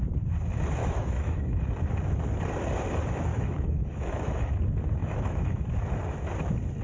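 Wind buffeting the microphone while skiing, over a steady low rumble. The hiss of skis sliding on groomed snow swells and fades every second or two.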